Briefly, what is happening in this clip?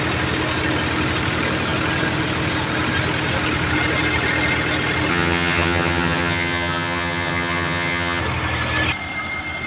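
Massey Ferguson 260 tractor's diesel engine running steadily under load, driving a thresher whose drum and fan add a continuous whirring din.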